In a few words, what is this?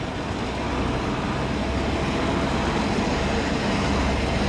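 road traffic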